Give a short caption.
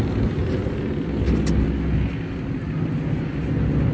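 A car engine running with a low, steady hum.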